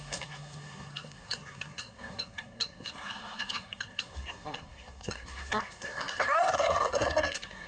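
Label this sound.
turkey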